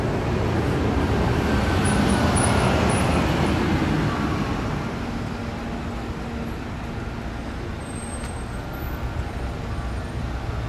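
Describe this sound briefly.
A motor vehicle passing by.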